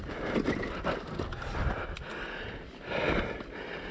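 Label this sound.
breathing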